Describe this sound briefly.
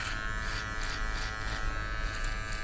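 Cordless electric hair trimmer buzzing steadily as it is run over neck stubble, with a short crackle each time a stroke cuts through the beard hair.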